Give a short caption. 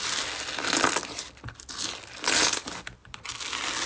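Hands squeezing and kneading a grainy orange slime, making crinkling, crackling squelches in repeated bursts.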